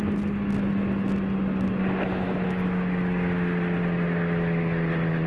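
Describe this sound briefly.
Yamaha XJ6 motorcycle's inline-four engine running under way.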